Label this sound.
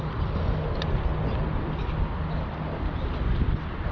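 wind noise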